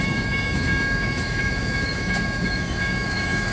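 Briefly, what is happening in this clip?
Heavyweight steel passenger cars rolling past on the rails: a steady rumble of wheels on track.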